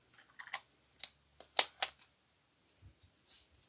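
Hard plastic clicks and taps as an action camera is handled and fitted into its clear waterproof housing: a scattered handful of short clicks, the sharpest a little under two seconds in.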